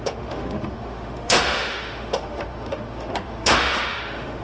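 Pneumatic staple gun firing twice, about two seconds apart, into OSB. Each shot is a sharp bang followed by a hiss of air, with a few faint handling clicks in between.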